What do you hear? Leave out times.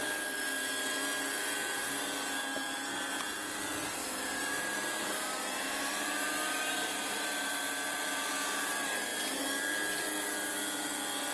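Electric-powered RC scale model of a Piasecki H-21 tandem-rotor helicopter flying: a steady high whine from the electric drive with the whir of its two rotors, the pitch wavering now and then as it manoeuvres.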